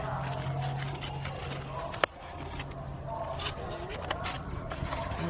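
Scissors snipping and scraping through an egg tray as pieces are cut out, with one sharp snap about two seconds in. A steady low hum runs underneath.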